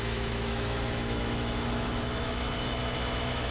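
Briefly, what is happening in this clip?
Honda CB300R's single-cylinder engine running steadily under way, its pitch drifting slowly up and down with the throttle, over steady wind rush.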